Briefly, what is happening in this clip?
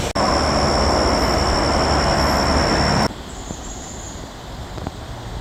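Outdoor background noise.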